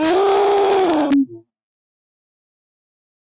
Sound effects > Other
The old screech that made in early 2023 or 2024.